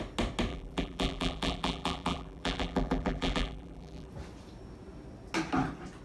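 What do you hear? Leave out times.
A spatula stirring mead must (honey water and cherries) in a plastic bucket: scattered light knocks and scrapes against the bucket.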